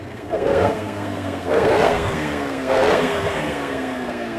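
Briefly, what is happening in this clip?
Mikatsu 9.9 outboard motor running in a water test tank, its propeller churning the water.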